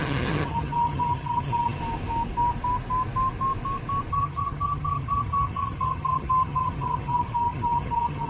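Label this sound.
variometer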